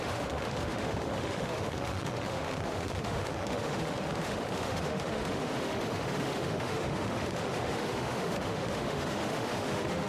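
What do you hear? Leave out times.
Onboard sound of a Peugeot racing prototype at speed on track: a steady, loud mix of the car's engine running and wind rushing over the microphone.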